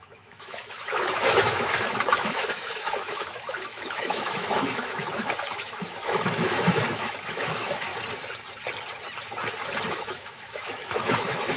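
Water splashing and churning as crocodiles lunge and thrash in a shallow pool. It is quiet at first and turns loud about a second in, surging unevenly from then on.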